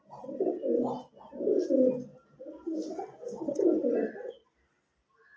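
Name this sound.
pigeon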